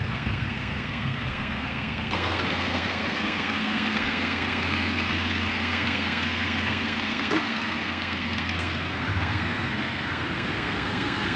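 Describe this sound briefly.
OO gauge model container freight train running past: the wheels of the locomotive and wagons rattle and hiss steadily along the model track.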